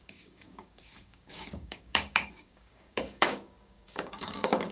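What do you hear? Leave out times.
An old wooden fillister plane being taken apart by hand: irregular knocks and clicks of wooden and metal parts being handled and set down on the table, with rubbing and scraping between them and a couple of quieter pauses.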